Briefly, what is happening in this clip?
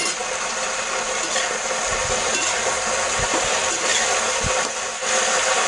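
Green papaya sautéing in a pan, a steady sizzle with a sharp click of a utensil against the pan now and then.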